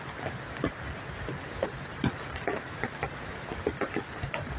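Raindrops falling in the rain, heard as faint, irregular separate ticks and taps, about two a second and unevenly spaced, over a light hiss.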